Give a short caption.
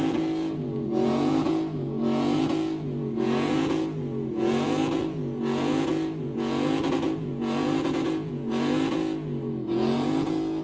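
Pickup truck engines revving hard during tyre-smoking burnouts.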